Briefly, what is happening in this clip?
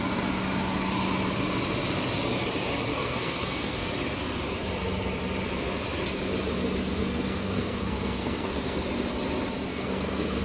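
Electric flour mill (chakki) running steadily while grinding dry maize into flour: a loud, even machine noise with a constant hum.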